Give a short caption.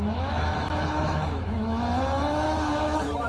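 Toyota Starlet drag car accelerating hard down the strip.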